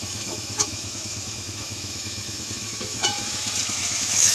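Chopped onions, green chillies and tomatoes sizzling in oil in a kadai, the sizzle growing louder near the end as they are stirred with a metal spoon. A steel plate used as the lid clicks once and clinks with a short ring partway through.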